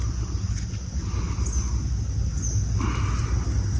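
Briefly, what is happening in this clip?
Steady high drone of insects, with a few soft clicks and scratches of a knife working at a dry bracket fungus.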